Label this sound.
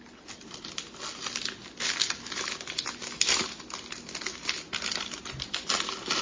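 foil wrapper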